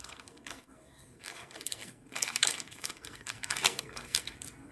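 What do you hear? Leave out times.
Sheet of baking paper crinkling in soft, irregular crackles as it is held and pressed while sticky carrot burfi mixture is spread and patted flat on it with a wooden spatula and a spoon.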